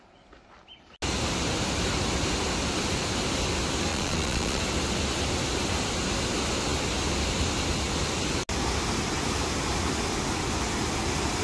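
A waterfall's loud, steady rush of water, starting abruptly about a second in after a quiet stretch, with a split-second gap near the middle.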